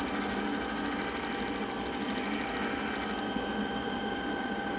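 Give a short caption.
Stationary disc sander running steadily, with a hiss of sanding while a small cocobolo drawer pull is held against the abrasive disc.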